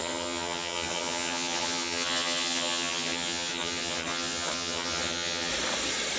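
Replica early steam locomotive standing and venting steam: a steady hiss that grows louder about two seconds in.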